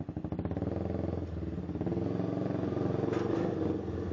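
Motorcycle engine running under load while climbing a car-park ramp, growing louder over the first two seconds and then holding a steady drone.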